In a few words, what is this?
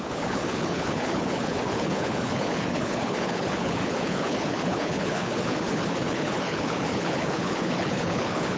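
waterfall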